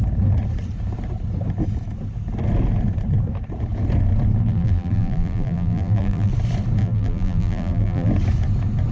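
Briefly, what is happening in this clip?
A small boat's motor running steadily with a low hum, mixed with wind on the microphone and water rushing past the inflatable hull, with scattered knocks and splashes.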